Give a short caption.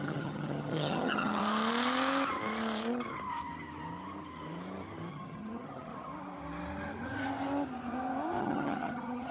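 Drift cars' engines revving up and falling back again and again as they slide.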